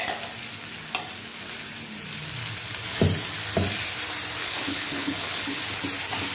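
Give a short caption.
Ground red chilli and gongura chutney paste frying in hot oil, sizzling steadily, with a spoon scraping and clicking against the pan as the paste is stirred.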